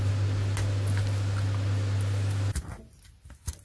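A steady low hum that cuts off suddenly about three-quarters of the way in, with a few light clicks of a flathead screwdriver prying at a plastic push-pin retainer on an engine splash shield; the clicks are clearest after the hum stops.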